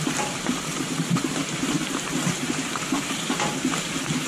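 Food sizzling in a frying pan, a steady hiss with scattered sharp pops and crackles.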